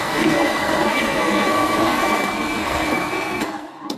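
Hair dryers and heaters running together with a steady rushing whir and a thin high whine, cutting out near the end as they are switched off.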